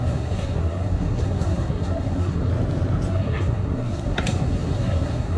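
Grooming shears snipping a dog's long fur around the ear: several quiet snips, some in quick pairs, over a steady low hum.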